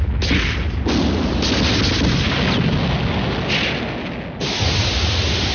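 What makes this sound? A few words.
explosions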